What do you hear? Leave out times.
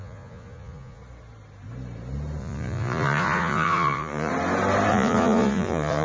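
BMW 330i G20's turbocharged four-cylinder revving hard while the car drifts, tyres squealing.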